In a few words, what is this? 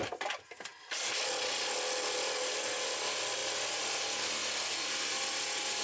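power tool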